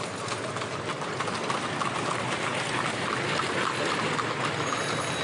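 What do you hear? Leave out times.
Many horses' hooves clip-clopping at a trot along with the steady rolling rumble of carriage wheels: busy horse-drawn street traffic.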